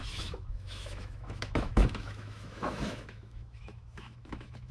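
Handling of a hard vintage typewriter carrying case as it is lifted out of a cardboard box and set down: scattered knocks and clatter, with one loud thunk about two seconds in.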